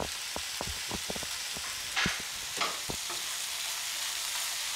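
Sliced carrots, green peppers and onions sizzling in a frying pan, with a spatula scraping and clicking against the pan as they are stirred. The sizzle is a steady hiss, and there are two louder scrapes about two seconds in and just before three seconds.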